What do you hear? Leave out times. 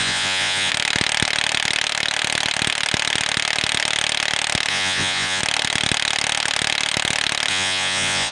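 Milwaukee M18 FUEL 2867-20 1-inch cordless impact wrench hammering steadily on an already-tight, bottomed-out nut, which turns only about a sixteenth of a turn further.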